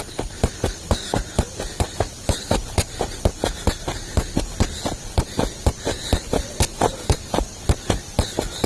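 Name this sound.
football kicks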